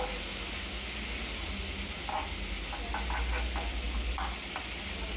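Butter and refined oil sizzling with a steady hiss as the butter melts in a hot nonstick kadhai over a medium gas flame. A metal spoon stirring it ticks against the pan a few times.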